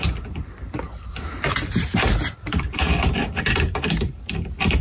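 Irregular clicks and knocks of wrenches on a flare nut as a 3/8-inch refrigerant line is torqued onto a ceiling cassette's connection, one wrench holding back and a torque wrench turning. The sharpest knock comes a little over one and a half seconds in.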